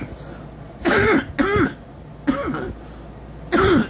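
A man coughing in a fit of about five short, harsh coughs.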